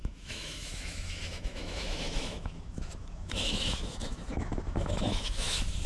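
Scratchy handling and rustling noise as the camera is moved around the block, over a low wind rumble on the microphone, with a few soft knocks, most of them about two-thirds of the way through.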